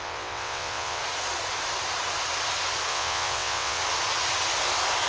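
Steady rushing noise of passing traffic that slowly grows louder, with a faint steady tone coming in near the end.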